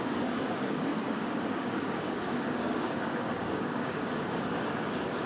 Via del Commercio, 36
Entrance of Ital Gas